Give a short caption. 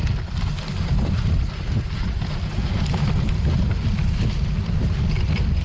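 Wind buffeting the microphone while a cyclocross bike is ridden at race speed, a heavy steady rumble, with scattered clicks and rattles from the bike over rough ground.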